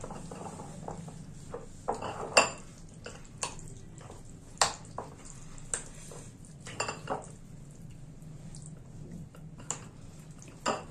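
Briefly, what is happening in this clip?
Metal spoon stirring curd into soaked flattened rice (chura) in a bowl, knocking and scraping against the bowl in irregular clinks.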